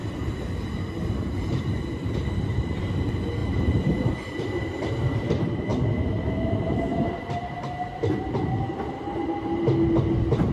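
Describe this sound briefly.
A pair of Class 376 Electrostar electric multiple units departing.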